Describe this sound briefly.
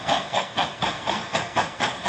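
Two steam locomotives double-heading a passenger train work hard on the approach, with rapid, even exhaust chuffs.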